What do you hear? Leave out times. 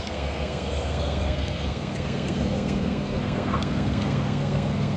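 Spinning reel being cranked during a slow retrieve.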